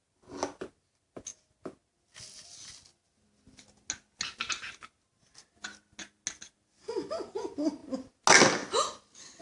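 Bursts of laughter, loudest about eight and a half seconds in, with a few light sharp knocks earlier on.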